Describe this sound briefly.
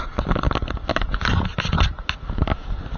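Close handling noise on a body-worn action camera.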